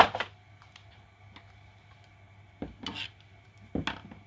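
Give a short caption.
Packaging rustling and crinkling as a Wiha strike-cap screwdriver set is unboxed, with irregular clicks and knocks as the screwdrivers are pulled from their plastic tray and set down on a cutting mat.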